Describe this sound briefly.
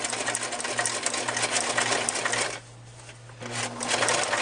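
Electric sewing machine stitching through fabric: a fast, even clatter of needle strokes over a steady motor hum.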